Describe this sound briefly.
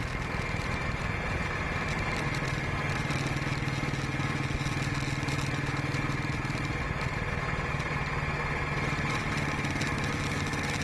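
Motorcycle engine running steadily on the move, its pitch shifting slightly a couple of times, over a constant rushing noise.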